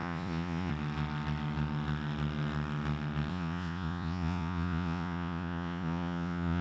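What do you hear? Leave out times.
Radial engines of Harvard (T-6 Texan) trainers, Pratt & Whitney R-1340 Wasps, running up on the ground for pre-flight engine checks, in which the engine is brought to a set speed and switched between its two magnetos. The engine note is steady and loud.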